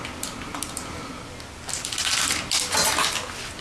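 Light handling noises from cake-decorating tools on a countertop: a few faint ticks, then about two seconds in a quick cluster of small clicks, rustles and light clatter lasting about a second.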